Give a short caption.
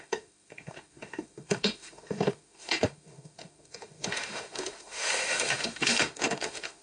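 Plastic Lego pieces clicking and clacking as they are handled and worked, an irregular string of sharp clicks.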